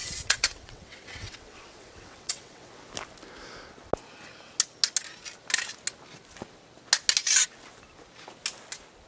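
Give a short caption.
Wooden sticks clacking against each other in stick-fighting sparring: irregular sharp knocks, often in quick flurries of several strikes.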